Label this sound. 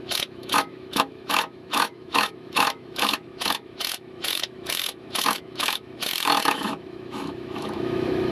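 ratchet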